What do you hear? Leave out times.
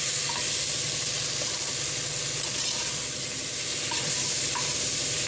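Chopped okra tipped into a hot pan of frying onion and tomato and stirred with a perforated steel ladle: oil sizzling steadily under the scrapes and clinks of the ladle on the metal pan.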